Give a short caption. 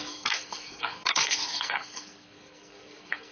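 Magazine pages rustling and tapping under a cat moving about on them.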